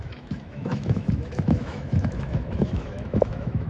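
Hoofbeats of a horse cantering on a sand arena footing: a run of dull, uneven thuds.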